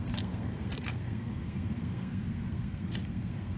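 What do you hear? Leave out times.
A steady low outdoor rumble with scattered light clicks and taps throughout.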